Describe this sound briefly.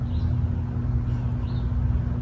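A steady low hum from an unseen machine runs throughout.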